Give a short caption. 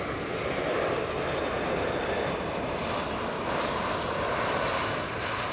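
Airbus A340's four jet engines on landing approach, passing low and close.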